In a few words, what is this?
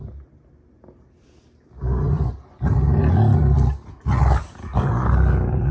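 dog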